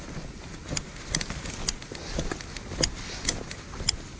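Hurried footsteps and rustling through grass on a dirt path, with irregular sharp clicks and knocks over a steady low rumble of wind and handling noise on a body-worn camera.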